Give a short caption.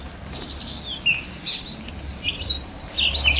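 Small songbirds chirping.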